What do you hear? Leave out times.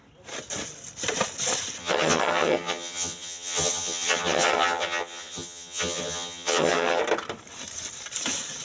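Shovel scraping into sand and gravel.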